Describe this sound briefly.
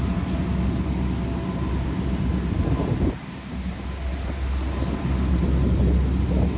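Allison T56 turboprop engines of taxiing Lockheed P-3K2 Orions running on the ground: a loud, steady drone with a high whine.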